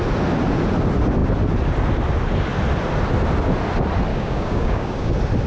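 Heavy wind buffeting the microphone over the steady rush of breaking surf.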